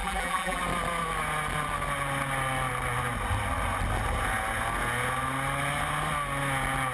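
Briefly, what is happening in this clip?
Rotax Mini Max 125cc two-stroke kart engine at race pace, heard from on board, its pitch rising and falling with the revs through the corners.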